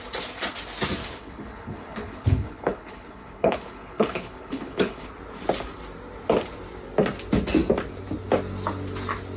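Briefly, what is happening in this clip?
Stiletto heels of Christian Louboutin Pigalle 120 patent pumps clicking on a wooden kitchen floor, mixed with the clatter of kitchen things being handled.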